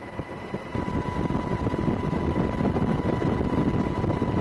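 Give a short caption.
Steady rumbling engine and rushing air noise with a thin high whine, changing in level at several points.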